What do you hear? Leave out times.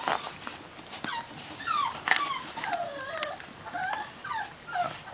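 A dog whimpering.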